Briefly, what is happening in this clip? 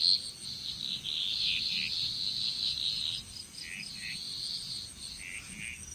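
Chorus of many frogs calling over one another in uneven bouts with brief lulls between them.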